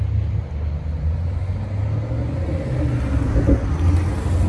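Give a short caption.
BMW M Coupe's straight-six engine idling with a steady low rumble.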